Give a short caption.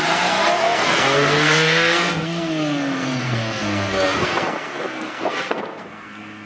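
Rally cars passing at speed on a tarmac stage with their engines revving hard.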